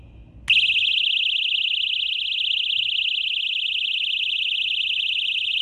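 Keychain personal safety alarm (self-defense siren) going off: a loud, high-pitched shriek that warbles rapidly. It starts suddenly under a second in and cuts off shortly before the end.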